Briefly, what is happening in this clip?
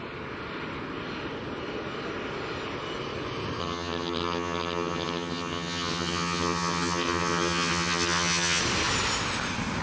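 Boeing 737-700's CFM56-7B turbofan engines on final approach to land, growing steadily louder as the jet comes close, with a high fan whine over a broad rumble.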